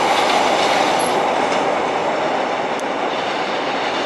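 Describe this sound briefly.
Chicago 'L' rapid-transit trains running on elevated track, wheels clacking over the rails.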